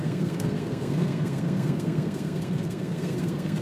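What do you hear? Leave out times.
Vehicle driving on a dirt road, heard from inside the cab: a steady rumble of engine and tyres on dirt, with scattered light clicks.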